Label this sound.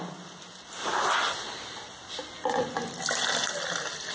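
liquid pouring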